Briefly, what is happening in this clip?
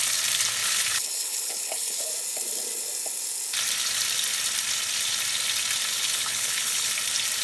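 Chopped garlic and fresh red chillies sizzling in hot oil in a nonstick frying pan, stirred with a spatula that scrapes and ticks against the pan now and then.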